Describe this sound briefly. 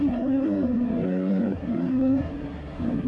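Dirt bike engine running hard on a trail ride, its pitch rising and falling with the throttle and dipping briefly several times.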